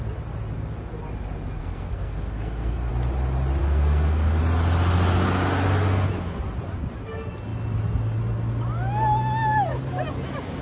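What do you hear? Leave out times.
Roadside traffic noise.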